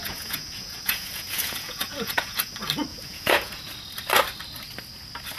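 Open wood fire crackling with scattered small snaps, and two loud sharp pops a little under a second apart about halfway through.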